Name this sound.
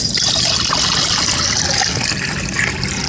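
pouring water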